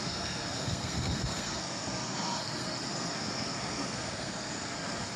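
Steady background hiss, with a couple of dull low bumps about half a second in.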